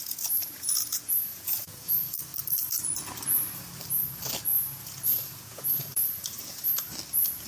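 Chewing and crunching of crispy fried potato pieces: a scatter of small crackles and clicks, a few louder crunches about one and a half to two and a half seconds in.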